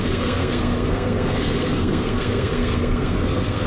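Steady low rumble of a passenger ship's engines, with an even hiss over it.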